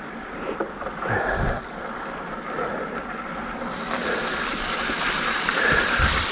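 A Specialized Fuse hardtail mountain bike ridden along a wet trail: a steady rushing hiss of riding noise and wind on the microphone, with a few low bumps. The hiss gets louder and brighter about three and a half seconds in.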